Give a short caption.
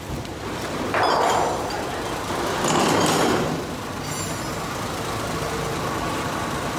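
A forklift running as it lifts the front of a car.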